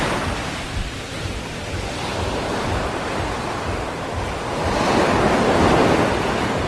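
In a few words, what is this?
waves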